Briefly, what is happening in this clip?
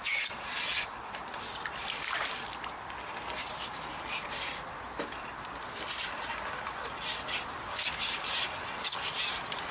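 Outdoor ambience: a steady low hiss with scattered short clicks and a few brief high chirps.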